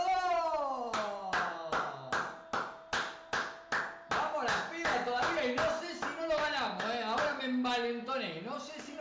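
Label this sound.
hand clapping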